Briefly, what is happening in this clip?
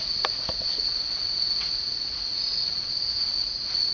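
Steady, unbroken high-pitched insect trill, an evening chorus of insects in the woods.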